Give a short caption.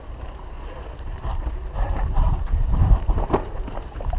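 Downhill mountain bike rolling over rock and dirt, the frame and chain clattering and knocking on each bump, with wind buffeting the microphone.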